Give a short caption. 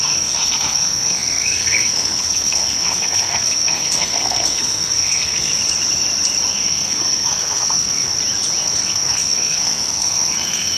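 A steady, high-pitched insect chorus drones without a break, with scattered short bird calls over it.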